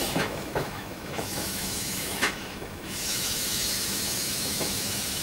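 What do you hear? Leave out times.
A man blowing up an inflatable pony toy by mouth: long hisses of breath pushed through its valve, about five blows.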